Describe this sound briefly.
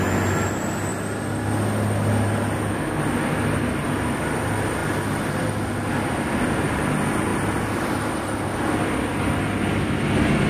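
VLocity diesel multiple unit pulling away under power: the underfloor diesel engines run with a steady low drone.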